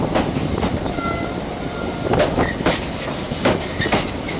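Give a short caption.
Sleeper train running along the track, heard from inside the coach: a steady rumble with a rapid, irregular stream of clicks and knocks from the wheels over the rails, and brief high wheel squeals several times.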